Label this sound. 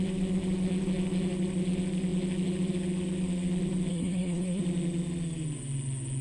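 quadcopter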